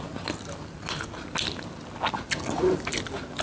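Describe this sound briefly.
Close-miked eating by hand.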